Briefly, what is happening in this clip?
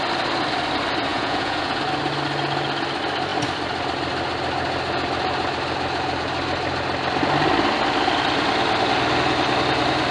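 1981 Peterbilt dump truck's diesel engine running steadily.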